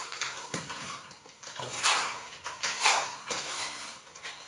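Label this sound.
trowel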